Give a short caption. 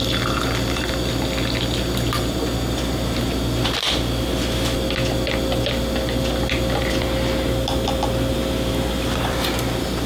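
Stirring hot chocolate in a mug: scattered small clicks and taps of the stirrer against the mug over a low steady hum.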